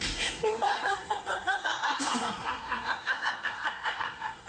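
A woman laughing hard, in a long run of quick, rhythmic ha-ha pulses starting about a second in.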